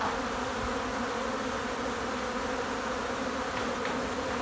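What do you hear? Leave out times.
A honey bee swarm in flight: the steady, many-voiced buzz of thousands of bees milling in the air.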